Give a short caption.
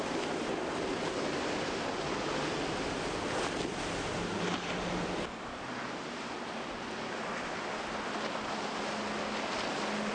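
Outboard motors running as boats cross a rough inlet, over steady surf and wind noise on the microphone.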